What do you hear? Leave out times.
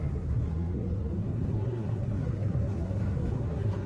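Vaporetto water bus's diesel engine running loud and steady, with propeller wash churning the water as the boat comes alongside a floating pontoon stop.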